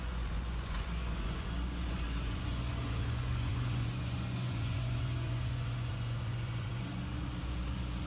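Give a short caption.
Radio-controlled construction models running: a steady low machine hum that shifts pitch in steps.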